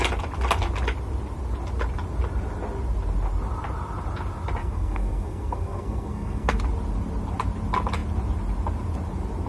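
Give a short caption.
Close-miked eating by hand: small sharp clicks and smacks from chewing and from fingers working rice and side dishes in a plastic container.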